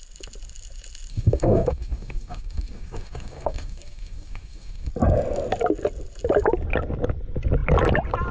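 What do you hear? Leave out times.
Muffled underwater sounds with scattered dull knocks and gurgles.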